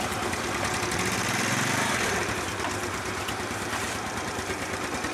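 Small motor scooter engines idling steadily, with one revving up and falling back about one to two seconds in.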